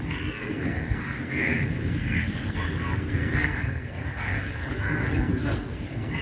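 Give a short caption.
Crows cawing repeatedly and faintly.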